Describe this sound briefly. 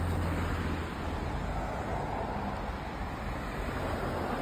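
Road traffic passing on a freshly repaved road. Several vehicles go by one after another, each swelling and fading with tyre and engine noise.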